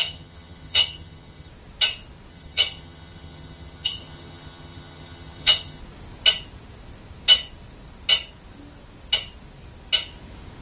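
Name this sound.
clock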